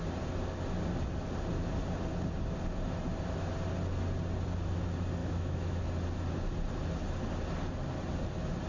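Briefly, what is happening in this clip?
Car driving along the road: a steady, loud, low noise of engine and tyres that holds an even pace throughout.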